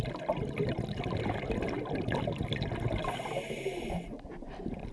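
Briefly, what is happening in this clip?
Scuba diver breathing underwater through a regulator.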